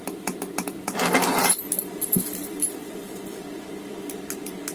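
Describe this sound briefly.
Chinese Webasto-type diesel air heater running with a steady low hum, damped by acoustic foam laid over it. Scattered light clicks run over the hum.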